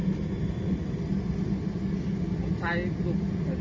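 Kerosene-fired forced-air heater running with its burner lit: the fan and flame make a steady low roar.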